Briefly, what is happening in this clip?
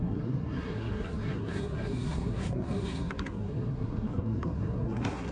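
Steady wind rumble on the microphone of an open-water fishing kayak.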